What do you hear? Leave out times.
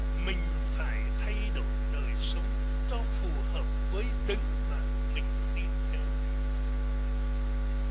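Loud, steady electrical mains hum, a constant low drone with a ladder of overtones, filling the pause in the sermon.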